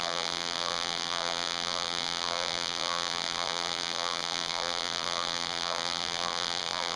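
SpeedStroke GYM kayak ergometer's flywheel spinning with a steady rushing noise, pulsing about twice a second with the paddle strokes.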